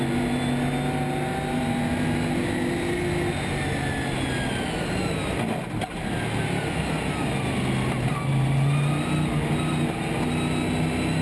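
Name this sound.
race car engine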